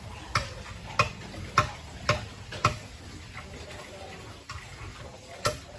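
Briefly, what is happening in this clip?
Chickens.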